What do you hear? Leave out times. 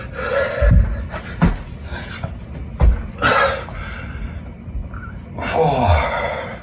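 A man breathing hard.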